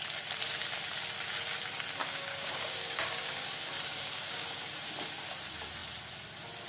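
Ground masala paste sizzling in hot oil in a kadhai as it is stirred, a steady frying hiss with a few light clicks of the spoon against the pan; the sizzle cuts off suddenly at the end.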